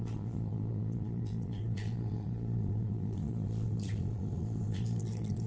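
Water poured from a small plastic cup into a glass baking dish around beef short ribs, heard as a few short splashes and clicks over a steady low hum.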